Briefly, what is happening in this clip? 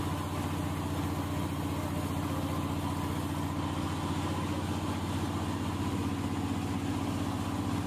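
Vertical band sawmill running steadily with its blade sawing lengthwise through a large log, a constant machine hum without breaks.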